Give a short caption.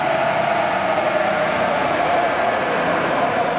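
BMW 335i's twin-turbo inline-six running on a chassis dyno.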